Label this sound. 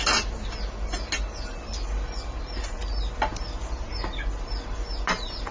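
cutlery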